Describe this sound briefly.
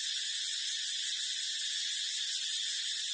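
A steady, high-pitched hissing drone that does not change.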